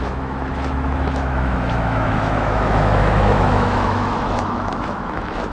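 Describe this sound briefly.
A motor vehicle passes on the road.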